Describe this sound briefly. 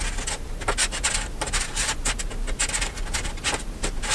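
Sugar-coated sour fruit gums being slid about and set down by hand on a hard tabletop: a steady run of irregular soft taps and scratchy rubbing.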